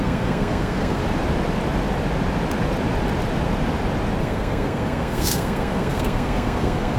I went out to find frogs but it was a little too cold (47ºF) and way too windy so I recorded the sound of wind in the leafless trees, with a few wood frogs in the background. You can also hear Rhoda the puppy scrabbling in the leaves. There is a little wind noise on the microphone but not a lot considering. Recorded with Olympus LS-10 and LOM mikroUši pair with windbubbles